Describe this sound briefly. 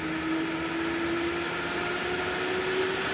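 8-inch AC Infinity Cloudline S8 inline duct fan running and being ramped up toward full speed: a rush of moving air with a motor hum that slowly rises in pitch and grows a little louder.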